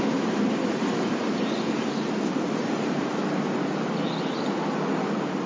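Steady road traffic noise: a continuous rushing hiss with a low engine hum underneath.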